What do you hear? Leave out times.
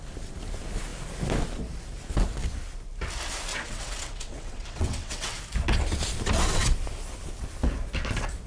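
Fabric being shaken out and spread on a cutting table: rustling cloth with scattered light knocks and taps.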